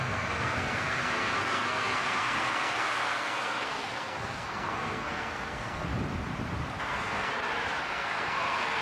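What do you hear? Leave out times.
Street traffic on a camcorder's own microphone: single-decker buses' diesel engines running and pulling away, with wind noise on the microphone. The noise swells and eases in three long surges.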